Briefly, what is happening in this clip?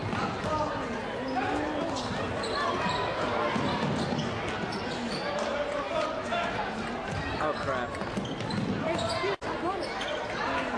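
Basketball bouncing on a gym's hardwood floor during play, with spectators' voices and shouts around it in the hall.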